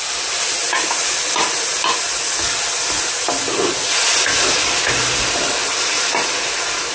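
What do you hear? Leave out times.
Onion and tomato sizzling faintly in a hot cast-iron pan as a wooden spoon stirs, scrapes and clicks against the pan.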